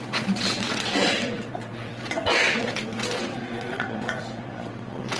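Oreo cookies being put into a plastic bag and taken from a glass cookie jar: crinkling plastic and light clinks in short bursts, the loudest rustle about two seconds in.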